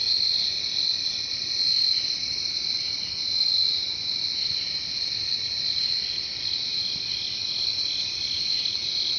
Soundscapes > Nature
Summer night in Alabama.